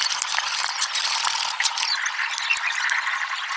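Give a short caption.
Wire brush scraping rust off a refrigerator compressor's steel shell: a scratchy rasp with sharp clicks from the strokes.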